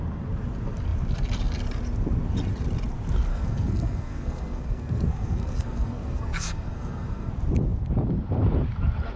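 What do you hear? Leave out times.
Wind buffeting the microphone in a steady low rumble, with water sloshing and splashing as a hand net is swept through the harbour water along a concrete quay wall.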